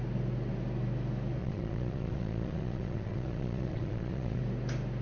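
Steady low hum over an even hiss, with a single brief tick near the end.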